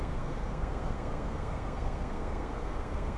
Sound effects > Objects / House appliances
Air Conditioner 02
I placed a Rode M5 microphone (connected to a Zoom H4N multitrack recorder) near an air conditioner in operation and pressed record. I normalized the collected audio using Audacity. Then uploaded the edited file for others to use.